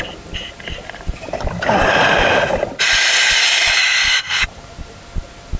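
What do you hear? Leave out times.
A scuba diver breathing through a regulator in a full face mask. Each inhale draws a hiss through the regulator, and each exhale sends out a rush of bubbles, over a few slow breaths.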